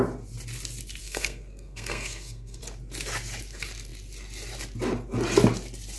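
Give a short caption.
Plastic packaging sleeve crinkling and rustling as a portable speaker is pulled out of it by hand.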